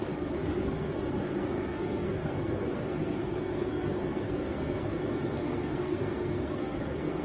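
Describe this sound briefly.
A steady low drone from a running machine, unbroken and even in level, with faint rustling of the paper cut-outs as they are handled.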